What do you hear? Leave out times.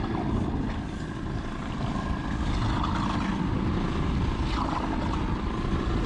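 A boat motor running steadily, with wind rumbling on the microphone.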